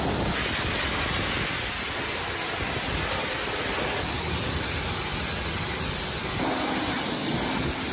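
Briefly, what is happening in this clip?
High-pressure car-wash spray wand blasting water onto a muddy pickup truck's tyre, wheel well and body panels: a steady, loud hiss of spray and spatter that changes sharply at several cuts.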